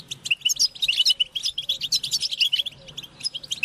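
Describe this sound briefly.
European goldfinch twittering.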